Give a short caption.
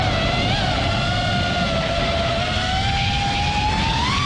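FPV quadcopter's four brushless motors (Lumenier 2206 2450kv on 5-inch three-blade props) whining, the pitch wandering up and down with the throttle, over wind rushing on the onboard camera's microphone.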